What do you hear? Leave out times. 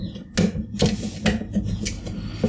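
Focus plate of a 3D-printed microscope Z-stage being lifted by hand off its three threaded metal posts: a run of irregular small clicks and knocks as the plate and belt shift on the posts.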